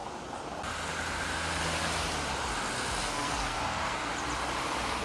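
Street traffic: engine hum and tyre noise from passing vehicles, growing louder about half a second in.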